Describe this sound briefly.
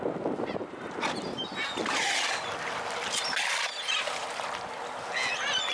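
Harbour water splashing around South American sea lions feeding from floating fish crates.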